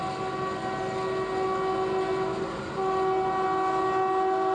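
Air horn of an approaching Indian Railways WAP-4 electric locomotive sounding two long chord blasts, the second one louder and starting about three seconds in, over the rumble of the train running on the rails.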